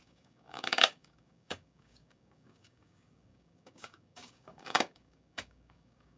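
Trading card packaging being handled and torn open: short crinkling and tearing rustles, loudest about half a second in and again about four and a half seconds in. A few light clicks come between them, and a dull thump near the end.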